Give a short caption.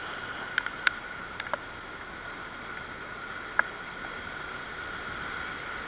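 Steady hiss of surf washing over rocks, with a constant faint high whine under it and about eight scattered sharp ticks.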